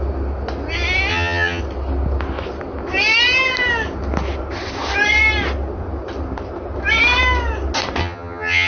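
Kitten meowing repeatedly: about six high meows, roughly two seconds apart, each rising and then falling in pitch. A couple of sharp clicks are heard between them.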